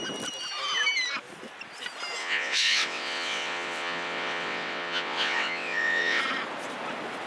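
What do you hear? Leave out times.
Seagulls crying and squawking, many short high calls overlapping.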